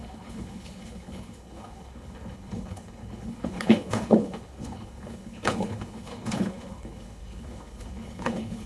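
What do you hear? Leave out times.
Rats scrambling over a plastic bin trap and its ramp.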